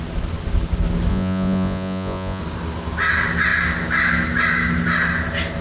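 Steller's jay giving a harsh series of five rasping calls, about two a second, starting about halfway through.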